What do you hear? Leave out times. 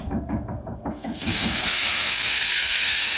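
Paint sprayed through a scale-pattern mesh stencil onto a duck lure.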